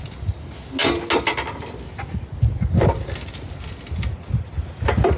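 Heavy steel fire ring with a grate knocking and clanking as it is moved into place: a few separate metallic knocks, the loudest about a second in with a short ring.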